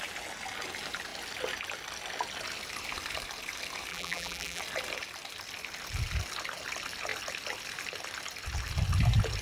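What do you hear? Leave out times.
Thin stream of water from a bamboo spout trickling and splashing into a stone water basin, with a few soft low thumps and light clicks.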